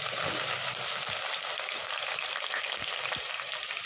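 Thinly sliced onions dropped into hot oil in a metal pot, sizzling with many small crackles as they begin to fry; the sizzle eases slightly toward the end.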